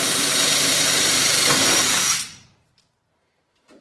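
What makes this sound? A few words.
cordless drill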